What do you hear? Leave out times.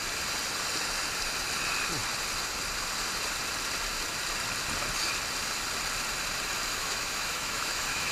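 Shallow trout-stream riffle.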